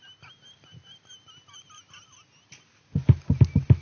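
A man's laughter: near-quiet at first, then about three seconds in a burst of rapid, pulsing laughs, several a second.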